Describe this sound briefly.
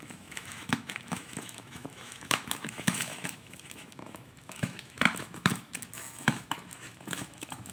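Plastic wrap and packing tape on a parcel crinkling and crackling as it is handled and turned over, with irregular sharper snaps.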